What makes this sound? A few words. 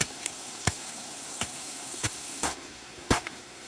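knocking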